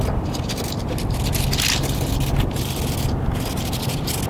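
Aerosol spray paint can hissing in short bursts, the loudest about two seconds in, over a steady low hum.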